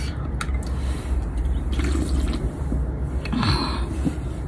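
Drinking from a can: gulps and swallowing, with small wet mouth sounds, over a low steady hum.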